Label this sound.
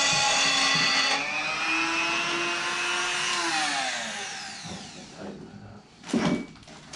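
power tool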